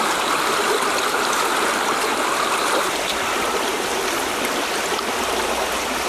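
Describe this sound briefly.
Steady rushing of running water, like a stream, holding an even level without a break.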